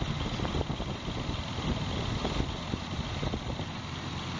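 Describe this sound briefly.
1999 Ford Explorer 4.0L SOHC V6 idling steadily with its rough idle, while an aerosol spray is hissed around the intake hoses to find the vacuum leak behind it.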